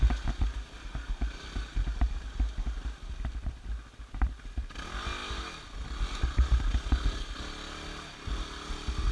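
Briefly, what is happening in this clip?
Yamaha WR250R's 250 cc single-cylinder four-stroke engine running as the dirt bike rides a bumpy wooded trail, mixed with heavy low knocking and buffeting on the microphone.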